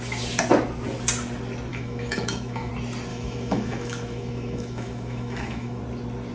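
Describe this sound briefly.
Metal forks clinking against a glass baking dish of pasta.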